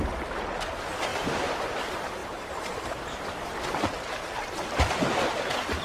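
Flowing, rushing river water, with a few short splashes.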